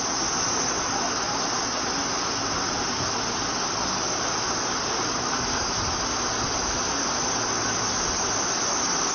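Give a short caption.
Steady, unbroken high-pitched insect chorus over a steady low rushing noise.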